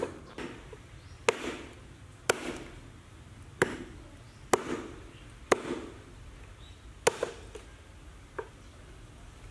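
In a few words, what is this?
meat cleaver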